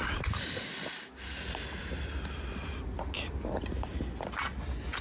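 Footsteps crunching and clattering over broken roof tiles and rubble, with irregular clicks and knocks, two loud ones in the first half-second, over a low rumble. Crickets chirp faintly in the background.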